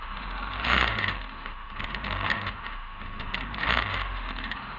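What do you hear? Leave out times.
TGB 550 quad's engine running at low revs over a rough mud track, with a few knocks from the ride.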